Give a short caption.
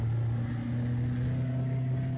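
Motorboat engine running under way at speed, a steady low hum with a hiss over it.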